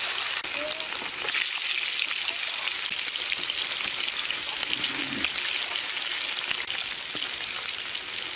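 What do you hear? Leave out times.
Garfish steaks sizzling steadily as they fry in hot oil in a black iron wok, with a metal spatula now and then knocking and scraping as it turns the pieces.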